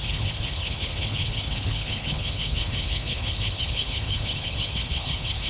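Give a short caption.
Airbus A320-200 jet engines running steadily at low power, heard from across the airfield as a low rumble, under a loud high buzzing that pulses rapidly and evenly.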